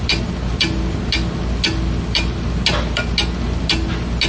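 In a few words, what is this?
ticking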